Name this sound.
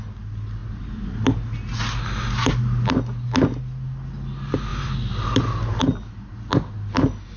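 hammer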